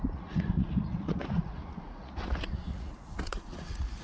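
Camera handling and movement noise: an uneven low rumble on the microphone as the camera is turned, then several sharp clicks and rustles in the second half as the crop-cover netting over the bed is grabbed and pulled back.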